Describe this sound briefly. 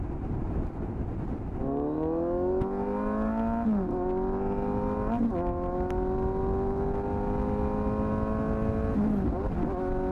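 Kawasaki Z900's inline-four engine through an aftermarket exhaust under way: it cruises with its pitch drifting and dropping at a few gear changes.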